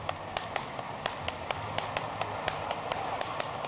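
Martial-arts practice sticks clacking against each other in quick sparring exchanges, several sharp knocks a second at an uneven pace, over a steady low rumble.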